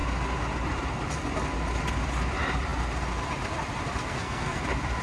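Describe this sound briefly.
JR 221 series electric train running, heard from the driver's cab: a steady low rumble of wheels and track with a faint high steady tone.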